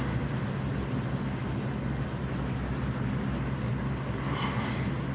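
A steady low mechanical hum with an even hiss over it, unchanging throughout, with a faint brief rustle about two-thirds of the way through.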